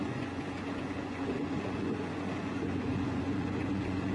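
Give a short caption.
Hyundai crawler excavator's diesel engine running steadily under hydraulic load as it digs into rocky soil, with a few brief knocks from the bucket and rocks.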